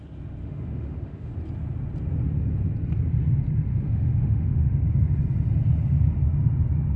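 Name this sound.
vehicle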